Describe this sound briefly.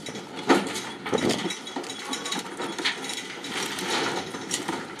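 Cattle unloading from a livestock semi-trailer: hooves knock and clatter on the trailer's metal floor and ramp over the steady idle of the truck's engine.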